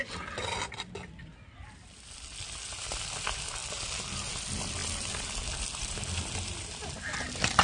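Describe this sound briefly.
Small spice-coated fish frying in oil on a flat iron pan, hissing and sizzling.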